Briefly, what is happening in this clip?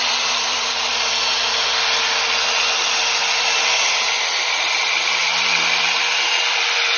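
Handheld electric polisher running steadily with a small foam pad, buffing finishing polish into a plastic headlight lens, with a steady motor whine.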